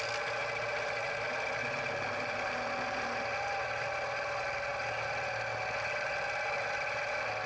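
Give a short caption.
Sidecar motorcycle engine running steadily at a low, even speed, close to the microphone.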